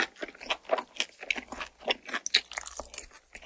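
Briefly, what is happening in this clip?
Close-miked chewing of crispy air-fried makchang: wet, crackling crunches that go on continuously.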